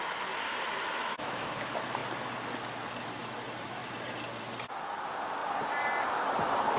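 Outdoor street background noise: a steady rushing hiss, with a faint low hum in the middle, that swells toward the end.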